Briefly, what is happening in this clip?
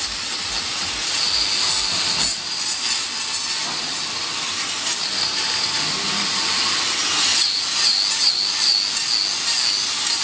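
Electric angle grinder fitted with a hoof-trimming disc, running steadily and grinding down a cow's hoof, a continuous hissing grind.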